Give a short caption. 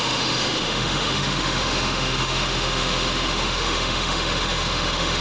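Off-road 4x4 pickup engine idling steadily while stationary.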